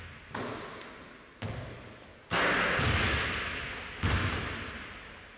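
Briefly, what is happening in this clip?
A basketball repeatedly bouncing on a wooden gym floor and hitting the hoop during three-point shooting practice.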